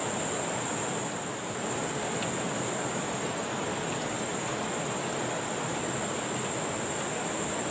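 Steady rushing of a muddy river flowing past, with a constant high-pitched insect drone over it.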